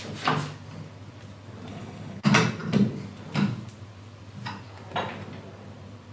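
A lathe's four-jaw chuck being turned by hand in short pushes, with a series of knocks and clunks from the chuck and spindle, loudest a little after two seconds in. A faint steady hum runs underneath.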